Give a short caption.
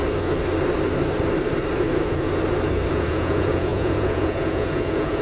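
Commuter train running at steady speed, heard inside the passenger car: a constant low rumble of wheels and running gear.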